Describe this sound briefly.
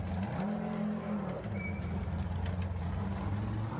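Off-road race buggies' engines revving hard through a rocky wash, the pitch rising and falling again and again as the cars climb and pass one after another.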